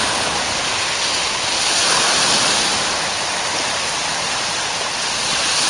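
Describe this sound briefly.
Lake waves breaking and washing over shoreline rocks.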